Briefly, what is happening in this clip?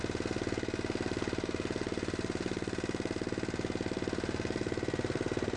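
Single-cylinder engine of a two-wheel walk-behind tractor running steadily as the machine drives along a dirt track.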